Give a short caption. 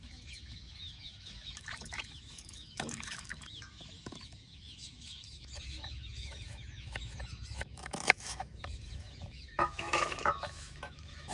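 A knife cutting onions on a wooden chopping board in sharp, irregular taps, with hens clucking in the background.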